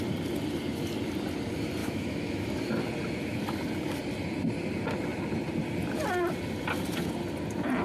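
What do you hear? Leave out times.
A cast net being hauled by hand into a wooden boat over a steady low rumble.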